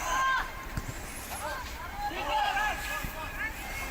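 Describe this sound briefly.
Footballers' voices shouting and calling to one another across the pitch during play, with a few sharp knocks, such as the ball being kicked, in between.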